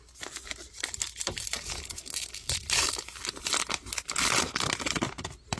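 A baseball card pack's crinkly wrapper being torn open and crumpled, a run of rips and crackles that is loudest in the middle.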